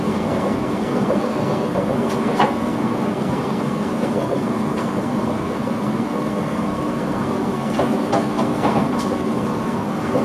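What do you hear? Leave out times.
Electric intercity train running along the track, heard inside the driver's cab: a steady hum and rolling noise.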